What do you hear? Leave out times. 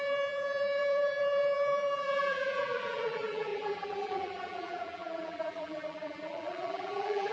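Civil defense siren wailing.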